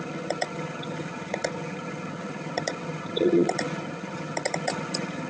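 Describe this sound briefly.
Scattered keystrokes on a computer keyboard: single clicks and short clusters with pauses between them.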